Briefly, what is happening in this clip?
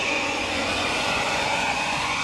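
56-volt cordless battery leaf blower running steadily, its switch taped in the on position to blow-dry wet window paint: an even rush of air with a steady high motor whine.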